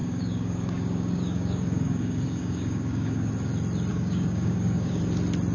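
A steady low engine hum from a running motor, with short high bird chirps now and then.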